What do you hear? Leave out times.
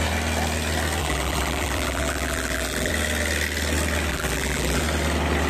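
Diesel tractor engines running hard and steady, labouring under full load in a tractor tug-of-war.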